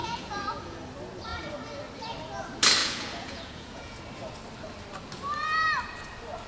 Impasse des Boucheries, Saint-Denis, France - Park opposite Centre Municipal de Santé Cygne
25 May